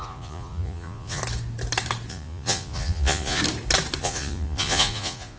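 Irregular soft clicks and taps of fingers handling a phone close to its microphone, over a low steady hum.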